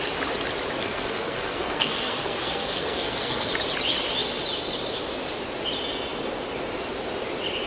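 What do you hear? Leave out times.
Steady rush of running water, like a stream.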